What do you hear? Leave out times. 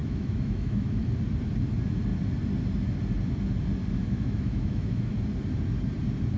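Inside the cabin of a Boeing 757-200 on approach: a steady low drone of the turbofan engines and rushing airflow.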